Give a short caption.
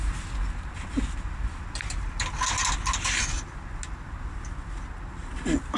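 Scattered clicks, scrapes and knocks of hands working in a stopped engine bay as the oil dipstick is drawn out.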